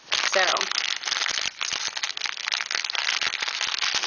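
Clear plastic bag crinkling as hands handle and open it, a dense run of crackles starting about a third of a second in.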